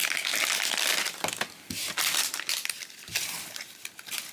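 Foil blind-bag pouch crinkling as it is torn open and handled, dense for about the first second and a half, then thinning to scattered, quieter crinkles.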